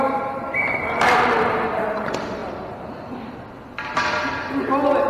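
Players' voices calling out in a large echoing gym, with two sharp impacts, about a second and a half and three and a half seconds in, each ringing on in the hall's echo: ball-hockey sticks and ball striking during play.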